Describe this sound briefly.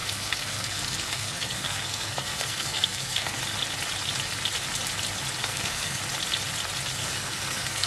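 Sliced tomatoes and onions frying in oil in a frying pan: a steady sizzle with fine crackling.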